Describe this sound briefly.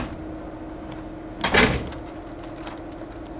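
Kintetsu 1810 series electric train standing at a station, heard from inside the car: a steady hum from the car's equipment. Several sharp knocks from the sliding passenger doors break it.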